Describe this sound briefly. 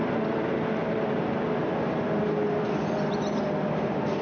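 ACA Allertor 125 rotating outdoor warning siren sounding several steady tones together as its horn slowly turns.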